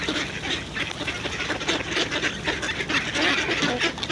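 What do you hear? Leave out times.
A large flock of mallards quacking and chattering, many short calls overlapping without a break.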